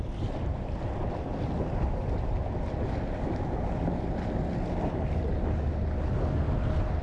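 Wind buffeting the microphone over water rushing against the hull of an inflatable micro-skiff running at about 7 mph through choppy water under electric outboard power. A faint steady whine shows in the middle.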